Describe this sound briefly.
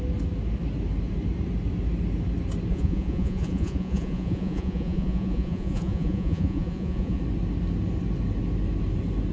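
Airliner cabin noise heard from a window seat on final approach: a loud, steady rumble of engines and airflow.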